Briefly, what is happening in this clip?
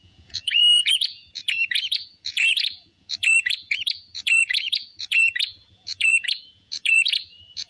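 Ashy tailorbird (red-headed prenjak) giving its fighting call.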